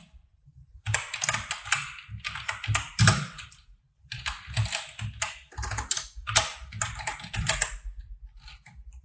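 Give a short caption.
Typing on a computer keyboard: quick runs of keystrokes separated by short pauses.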